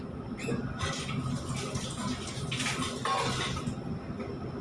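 Dishes being washed at a sink: water running and dishes and utensils clattering, with a couple of louder clinks about three seconds in.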